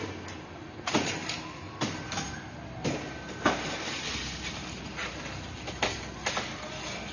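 Sharp chopping strikes at irregular intervals, roughly one a second, from someone high in a buri palm cutting away fronds with a blade.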